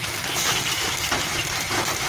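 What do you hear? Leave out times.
Steady hiss of rain falling, with faint scattered crackles from the embers of a wood fire.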